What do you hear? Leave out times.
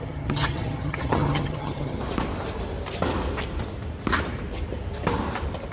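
Tennis balls on a corded tennis trainer struck with rackets in an alternating forehand drill.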